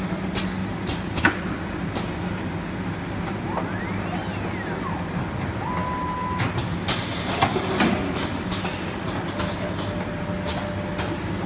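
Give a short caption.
Automatic carbon block filter packing and assembling machine running.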